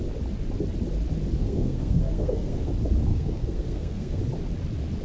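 Low, steady underwater rumble with no higher sounds over it.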